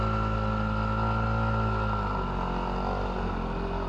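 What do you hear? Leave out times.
Motorcycle engine running.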